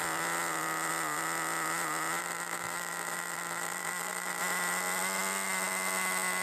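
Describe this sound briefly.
Nitro RC buggy's small glow-fuel engine idling at a steady pitch while the car sits still.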